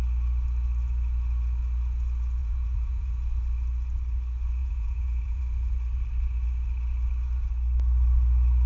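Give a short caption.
Massey Ferguson tractor engine running steadily while it pulls a rotary cutter mowing the field, heard as a low, continuous drone through a trail camera's microphone.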